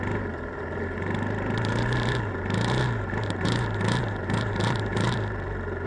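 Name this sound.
ATV engine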